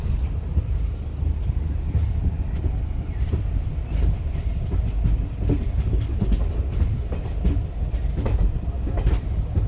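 Passenger train running along the track, heard from an open coach doorway. A steady low rumble of wheels on rail is broken by scattered sharp clicks and knocks as the wheels pass over the track.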